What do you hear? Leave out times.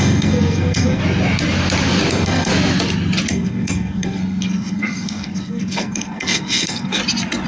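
Irregular light clicks and taps of fingers and plastic parts being handled around an inkjet printer's printhead carriage.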